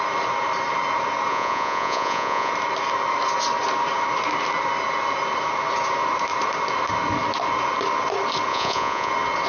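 TIG welder running with a steady high-pitched hum while a corner of a steel square-tube frame is tack-welded. A few light metal clinks come near the end.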